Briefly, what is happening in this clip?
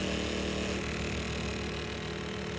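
Leather workshop machinery running: a steady motor hum.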